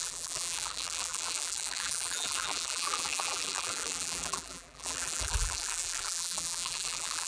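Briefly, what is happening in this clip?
Wrappers of Panini Prizm Premier League trading card packs crinkling and tearing as they are ripped open by hand and the cards pulled out, with several soft thumps as cards are set down on the table.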